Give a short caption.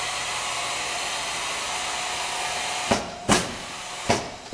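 Mechanical flywheel punch press running, its motor and flywheel giving a steady whir with a constant whine.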